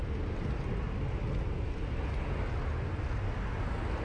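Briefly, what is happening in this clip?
Road traffic heard from a bicycle-mounted action camera while riding: a steady rush of passing vehicles with heavy wind rumble on the microphone.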